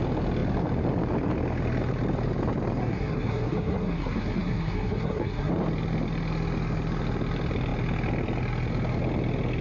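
A small boat's engine running steadily, a low even hum, with a rushing wash of water and wind over it.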